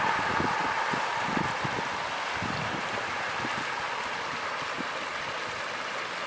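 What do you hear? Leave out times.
Muddy floodwater rushing and churning as it pours into a concrete box culvert, a steady rush of water.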